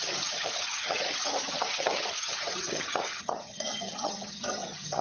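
A spatula stirring and scraping sliced onions and curry leaves around a metal kadai while they sizzle in hot oil, as ginger-garlic paste is sautéed until its raw smell goes. The sizzle eases about three and a half seconds in.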